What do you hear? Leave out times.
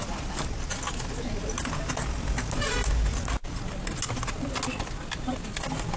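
Scattered small clicks and taps of a screwdriver and copper wires working the screw terminals of a plastic modular extension box. Faint bird cooing is in the background.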